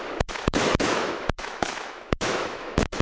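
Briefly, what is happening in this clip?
Firework battery firing aerial shots, each bursting with a sharp bang. There are about ten bangs at irregular spacing, each echoing away into the next.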